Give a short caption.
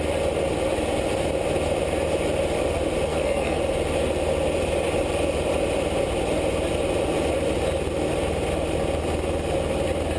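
Light training aircraft's engine running steadily at takeoff power, heard inside the cockpit.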